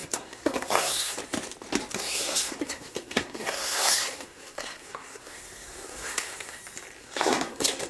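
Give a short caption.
Bicycle inner tube hissing as air escapes through a hole poked in it, because its valve is clogged with something gooey.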